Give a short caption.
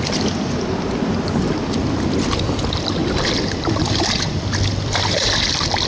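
Shallow stream water washing and sloshing around a pair of waders, with wind buffeting the microphone.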